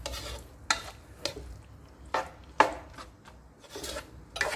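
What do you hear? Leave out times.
Black spatula stirring and tossing noodles with corned beef and vegetables in a stone-coated nonstick pan: irregular scrapes and clicks against the pan.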